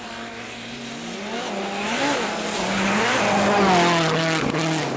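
Rally car engine at high revs coming towards the listener and passing at speed: the engine note climbs from about a second in, is loudest about four seconds in, then drops in pitch as the car goes by.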